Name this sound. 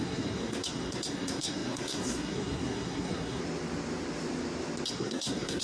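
clicks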